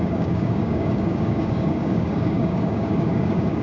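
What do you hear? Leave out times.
Cabin noise of a Boeing 737-800 climbing out after takeoff: its CFM56-7B engines and the airflow make a loud, steady hum, with a couple of steady tones running through it.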